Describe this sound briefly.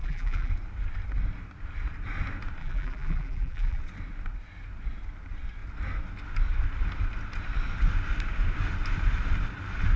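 Downhill mountain bike at race speed, heard from a helmet-mounted camera: wind buffeting the microphone with a heavy low rumble, and tyres hissing and rattling over dry dirt, rocks and roots.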